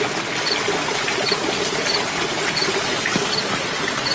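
Fountain water splashing steadily into its stone basin, with a faint high chirp recurring about once a second.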